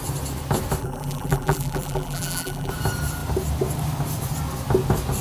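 Marker pen writing on a whiteboard: short scratchy strokes, with a brief squeak about two seconds in. A steady low hum runs underneath.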